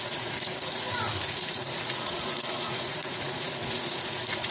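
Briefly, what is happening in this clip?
Sliced garlic sizzling and crackling in hot oil in a frying pan as it is stirred with a spatula.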